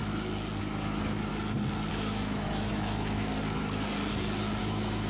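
Boat engine running steadily, a constant hum under a hiss of wind and water.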